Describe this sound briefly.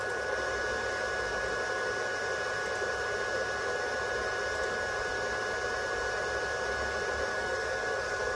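Steady fan-like whirring hiss with a few constant high whining tones, unchanging throughout.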